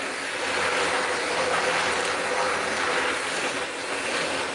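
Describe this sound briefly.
Corded electric drill drilling into a plastic window frame profile.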